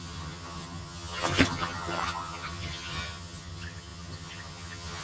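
Water sloshing and splashing close by, with one sharp splash about one and a half seconds in.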